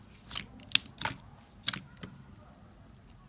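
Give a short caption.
Clear glitter slime being squeezed and stretched by hand.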